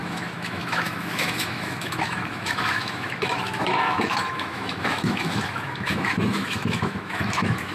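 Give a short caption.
Water splashing and sloshing as hands swish and lift thin-sliced potatoes in a stainless steel bowl of water to rinse them, with irregular knocks against the bowl.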